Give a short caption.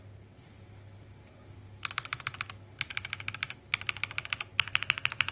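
Keys of an RKS98 prebuilt mechanical keyboard being typed on quickly and continuously, stock and unmodified.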